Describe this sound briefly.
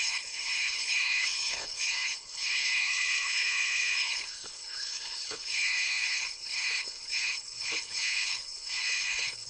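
Electric hydraulic pump of a 1/14-scale RC hydraulic excavator whining as the boom, stick and bucket are worked.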